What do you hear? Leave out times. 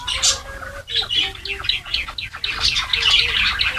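A flock of white Java sparrows chirping continuously, many short overlapping calls.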